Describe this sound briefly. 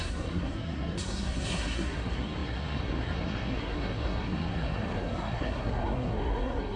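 Freight train's covered hopper cars rolling past close by: a steady, heavy rumble of steel wheels on rail.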